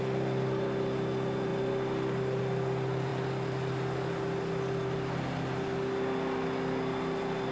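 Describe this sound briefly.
Engine of a small passenger ferry boat running steadily under way, a constant drone with a steady low hum.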